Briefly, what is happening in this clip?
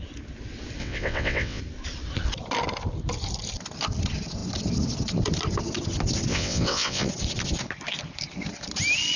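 Building work on a concrete slab: short bursts of a power tool's whine.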